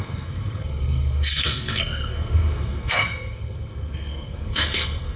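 Spatula scraping and clinking as stir-fried ginger and pork is served from a wok onto a plate. There are three short scrapes and clinks, about one and a half, three, and four and a half seconds in.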